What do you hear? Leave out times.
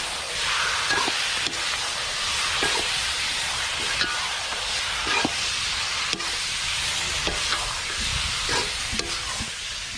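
Chicken pieces frying in hot oil and onion, ginger and garlic masala in a pot over a wood fire, with a steady sizzle. A ladle stirs through it, knocking against the pot now and then.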